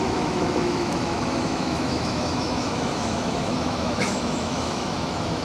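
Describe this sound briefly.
Hibiya Line subway train running from the station into the tunnel, heard from inside the front car: steady rumble of motors and wheels on the rails.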